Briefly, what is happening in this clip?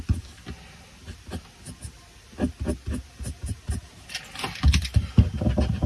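Pencil scratching on sketchbook paper in quiet groups of short strokes as a drawing is sketched.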